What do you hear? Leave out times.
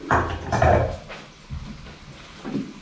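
A few scattered dull knocks and clatters.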